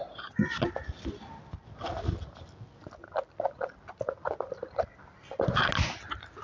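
A child eating noodles: small chewing and slurping mouth sounds mixed with light clicks of a metal fork on a ceramic plate, with a louder, sharper scrape or clink about five and a half seconds in.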